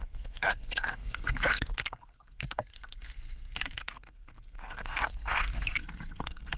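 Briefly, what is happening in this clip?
Water splashing and sloshing close by in irregular bursts, with a heavy low rumble, as a person swims through it.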